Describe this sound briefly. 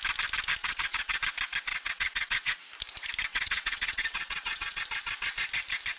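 Recorded swiftlet calls, a 'suara inap' lure sound of the kind played in swiftlet houses to draw birds in to roost: dense, rapid, high twittering and chirping.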